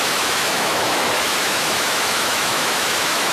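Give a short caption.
Loud, steady rush of freefall wind blasting across the camera microphone during a tandem skydive.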